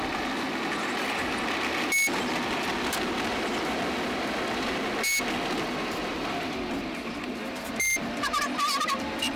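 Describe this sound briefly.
Police patrol car's siren wailing in long rising and falling sweeps, heard from inside the cruiser over its engine and road noise during a high-speed pursuit.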